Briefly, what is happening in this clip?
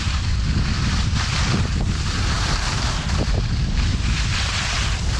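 Wind buffeting the microphone of a camera moving downhill on skis, a heavy rumble, with the hiss of skis sliding over packed snow swelling and fading.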